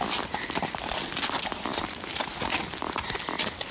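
Horse's hooves clopping at a walk on frozen, hard arena ground, heard as a string of faint, sharp clicks.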